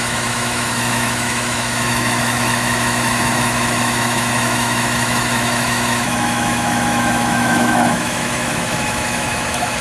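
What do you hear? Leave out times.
Mini metal lathe running steadily with a steady motor hum, a 1/4-inch drill in the spinning chuck boring into a steel blank held in the tool post.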